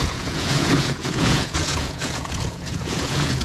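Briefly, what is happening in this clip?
Boat noise with wind buffeting the microphone, and bags of ice being shifted and crinkled by hand inside a fish box.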